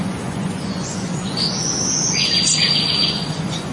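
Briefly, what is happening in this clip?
Birdsong from a looped recording.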